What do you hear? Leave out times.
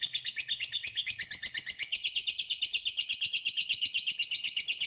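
A lovebird's "ngekek panjang": one long, unbroken chattering trill of shrill, rapidly repeated notes.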